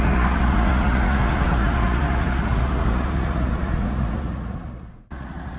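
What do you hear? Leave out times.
MF 385 tractor's diesel engine running under load as it pulls a rotavator through deep mud.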